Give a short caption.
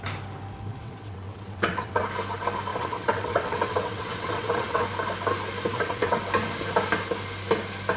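A cooking utensil scraping and knocking against the inside of an aluminium pot, which rings with each stroke, over a hiss of hot oil sizzling as the pot heats for sautéing onions.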